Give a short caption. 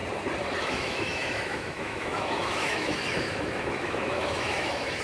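Freight-train tank cars rolling past close by: steel wheels clacking over the rail joints in a repeating beat as each car's wheel sets go by, with some wheel squeal.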